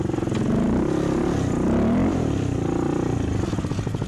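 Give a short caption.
Stunt motorcycle engine revving up and down over and over.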